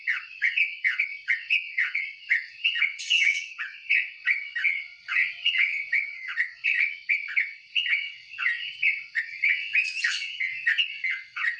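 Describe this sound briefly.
Yellow-vented bulbul calling without a break.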